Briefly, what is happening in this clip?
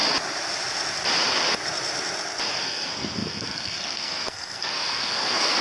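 Small waves washing onto a sandy beach.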